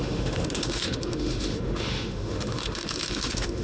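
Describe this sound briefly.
Rapid, irregular small clicks and rattles of a swimbait's treble hooks and hardware as they are worked free from a caught bass's mouth by hand, over a steady low hum.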